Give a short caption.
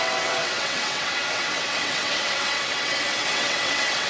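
Loaded coal train's cars rolling past: a steady noise of steel wheels on the rails.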